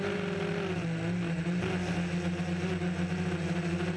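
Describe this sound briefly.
DJI Phantom quadcopter's four motors and propellers, heard from its onboard camera: a loud, steady whirring hum whose pitch dips and comes back up a few times as the drone adjusts its flight.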